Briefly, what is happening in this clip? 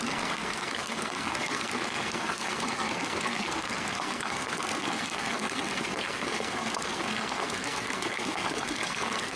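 Shallow stream trickling and babbling over stones and gravel, a steady water sound with small splashes scattered through it.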